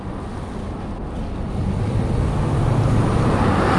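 A passing road vehicle: a steady rumble and hiss that grows louder through the second half, as it draws near.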